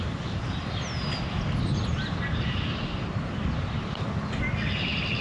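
A putter strikes a golf ball once: a single sharp click about four seconds in, over a steady low outdoor rumble with birds chirping faintly.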